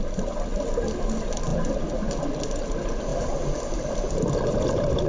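Muffled underwater bubbling and rumble of a scuba diver's regulator exhaust, heard through a camera's waterproof housing, growing louder about two-thirds of the way in.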